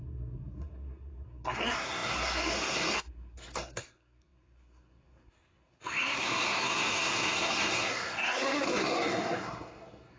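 Electric hand mixer with spiral dough hooks kneading flour, egg and liquid into dough. It runs in two bursts, its motor whine rising as each starts. A couple of sharp clicks come between the bursts. In the second burst the pitch dips once under the load of the stiffening dough, then sinks as the motor slows to a stop near the end.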